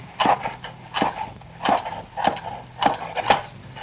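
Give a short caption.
Large kitchen knife chopping celery sticks on a wooden cutting board.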